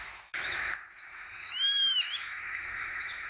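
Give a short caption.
A run of raptor calls. For most of it, grey-faced buzzards call over and over with a shrill, strident, arching note.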